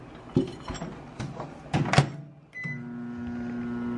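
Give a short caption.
Toshiba microwave oven warming food: a few clicks and a sharp knock, a short keypad beep.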